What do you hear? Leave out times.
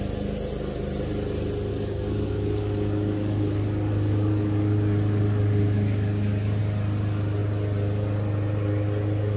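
Gas walk-behind lawn mower running steadily with an even engine hum.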